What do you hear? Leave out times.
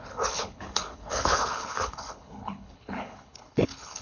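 Close-miked chewing and mouth sounds of a person eating rice by hand.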